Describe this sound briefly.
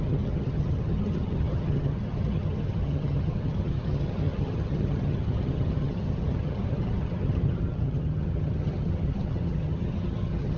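Inside the cabin of a 2012 Audi A7 3.0 TDI, its V6 diesel cruising at about 60 km/h: a steady low engine and road rumble with tyre noise from the wet road.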